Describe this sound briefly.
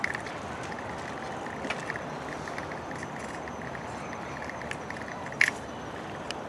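Steady outdoor background noise along a park path, broken by scattered sharp clicks.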